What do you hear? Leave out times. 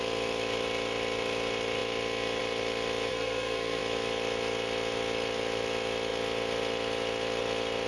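Central Pneumatic 2.5 horsepower, 10-gallon oil-lubricated air compressor with a direct-drive induction motor running steadily, its pump filling the tank as the pressure climbs.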